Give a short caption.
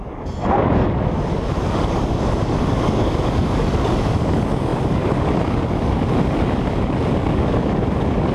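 Wind rushing over the camera microphone on a paraglider in flight.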